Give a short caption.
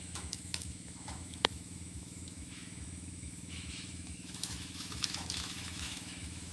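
Dry leaves rustling and crackling faintly as they are handled and set alight, with a couple of sharp clicks, over a steady low hum.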